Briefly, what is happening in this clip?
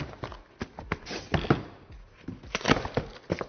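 A cardboard shipping box being opened and its crumpled packing paper pulled out: rustling and crinkling in several swells, with scattered knocks and thunks as the box is handled on a glass counter.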